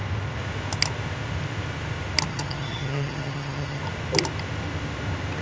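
Three separate computer mouse clicks, a second or two apart, over a steady low hum.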